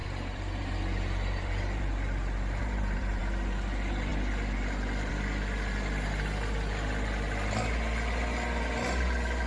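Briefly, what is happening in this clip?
Kubota B2441 mini tractor's three-cylinder diesel engine running steadily as the tractor is driven, an even low drone.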